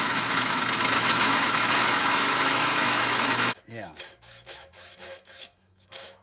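A drill press boring into a steel rook blank with a larger bit, a loud steady whir over a motor hum, cuts off abruptly about three and a half seconds in. After that, a hacksaw cuts slots in the steel with rhythmic back-and-forth strokes.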